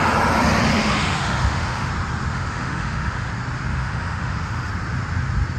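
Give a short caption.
A vehicle passes on the road.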